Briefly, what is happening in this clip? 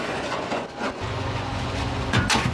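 Irregular clinks and knocks of bakery work: metal trays, utensils and hard objects being handled and set down.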